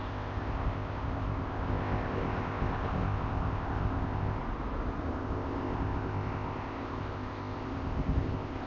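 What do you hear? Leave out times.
Wind rushing over the microphone of a moving bicycle, mixed with the steady noise of car traffic on the road alongside.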